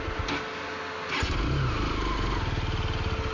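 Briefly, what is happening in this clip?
Bajaj Pulsar NS200's single-cylinder engine running at low road speed with a steady exhaust pulse.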